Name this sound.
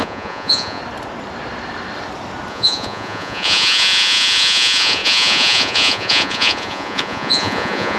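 cordless drill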